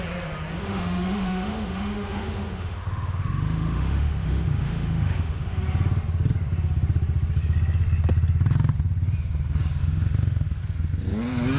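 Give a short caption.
Youth dirt bike engines revving as bikes ride past.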